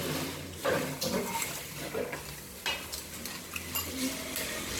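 A few sharp clinks and taps of dishes and tableware on a table set with plates, bowls and a metal vegetable tray, as food is handled by hand.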